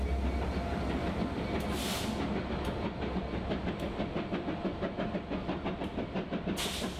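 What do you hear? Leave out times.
A long train of coaches rolling past with a steady clatter of wheels over the rails, under the hard-working exhaust of BR Britannia Class 4-6-2 no. 70000, which is climbing a 1 in 60 bank with 13 coaches and a dead diesel behind.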